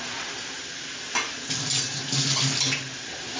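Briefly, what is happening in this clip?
A metal ladle knocks and scrapes against the inside of a pressure cooker as cooked lentils for sambar are stirred, making irregular clinks over a steady hiss.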